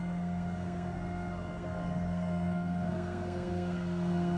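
Idling vehicle engine: a steady, even drone with a constant hum, joined by a second steady tone about three seconds in.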